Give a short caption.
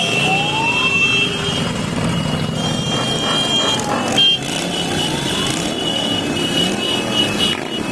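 Siren from the lead car's roof loudspeaker.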